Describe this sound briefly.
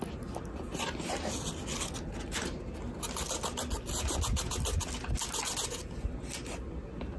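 Pokémon card booster packs being torn open and the cards handled.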